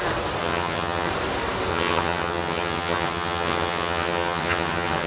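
Many honey bees buzzing together in a dense, steady hum that starts a moment in.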